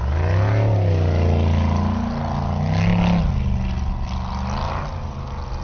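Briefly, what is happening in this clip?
Formula Offroad buggy's engine running at high revs under the hiss of water spray as it charges through water.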